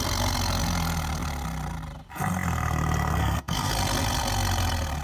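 Tiger snarling and growling over its food in long harsh growls: three in a row, with short breaks about two seconds in and again about three and a half seconds in.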